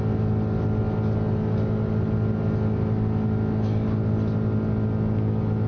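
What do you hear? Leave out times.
Cabin noise of an Airbus A330-300's Rolls-Royce Trent 700 engines at takeoff power as the airliner leaves the runway and climbs.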